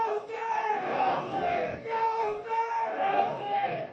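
Loud voices chanting in long held notes, one short phrase after another about once a second, ringing in a reverberant hall.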